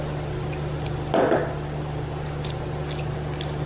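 A steady low electrical hum runs under the room's quiet, with one short sound about one and a half seconds in.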